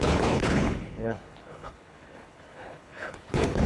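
Boxing gloves smacking into focus mitts: a quick run of punches in the first second, then another burst of hits near the end.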